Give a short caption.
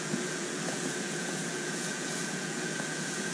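Dehumidifier running steadily, a constant hum and fan hiss with a faint steady tone.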